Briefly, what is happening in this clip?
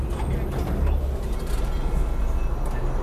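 Cabin noise of a city bus on the move: a steady low engine and road rumble with a few short rattles and knocks.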